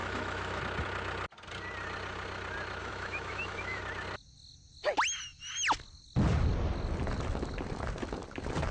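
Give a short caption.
Tractor engine running steadily.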